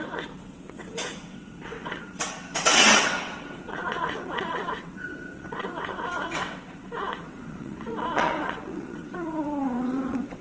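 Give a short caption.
Bengal cat chattering and chirping at birds, slowed to half speed so the calls come out deep and drawn-out, like a lion's. A string of short calls.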